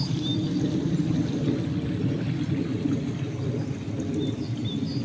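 A small river running steadily under a footbridge, with a few faint, short high bird chirps scattered through it.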